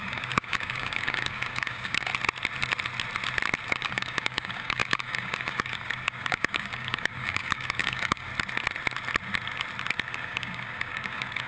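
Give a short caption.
Car driving on wet, flooded streets in heavy rain, heard from a camera mounted on its hood: a steady low engine hum under a dense hiss of tyre spray, wind and rain, with a constant crackle of raindrops striking the camera.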